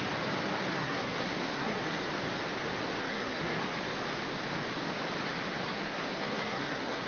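Steady rush of a river in flood, its swollen water pouring past without a break.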